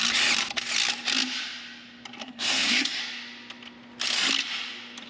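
Cordless impact driver hammering steel bolts tight, in short bursts of about half a second, four times.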